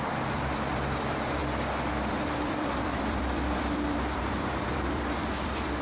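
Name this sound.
traffic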